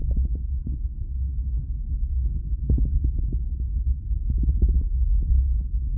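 Heavy rain drumming on a car's body, heard inside the cabin of the moving car as a steady deep rumble with many irregular knocks and patter.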